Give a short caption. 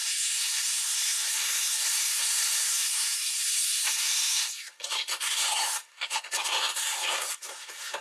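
Cordless drill driving screws into wood in about six short bursts, its motor whining up and down in pitch.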